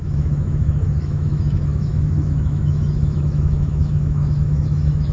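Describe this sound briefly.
An engine running steadily with a low hum.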